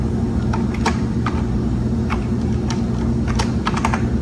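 Keys being typed on the Macintosh SE/30's keyboard: about a dozen uneven keystrokes entering a name, with the last one near the end the loudest.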